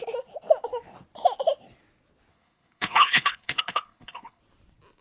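A young child laughing in two short bursts, then a louder, higher-pitched burst of laughter about three seconds in.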